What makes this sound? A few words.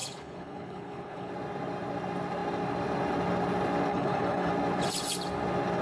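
lathe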